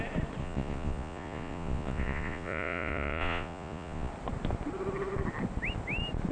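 Sheep bleating as a flock is driven by a sheepdog, with one long, wavering bleat in the middle. Near the end come two pairs of short rising whistles, a shepherd's whistled signals to the dog.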